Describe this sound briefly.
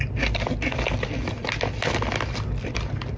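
Chewing thin, puffed lentil chips: an airy crunch made of many small crisp cracks.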